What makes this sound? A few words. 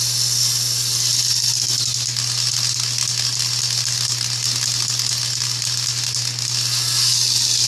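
toy gearbox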